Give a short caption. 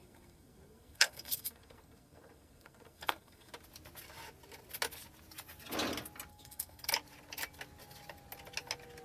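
Workbench handling sounds of a frame being glued up and fitted with metal bar clamps: scattered knocks and metallic clinks.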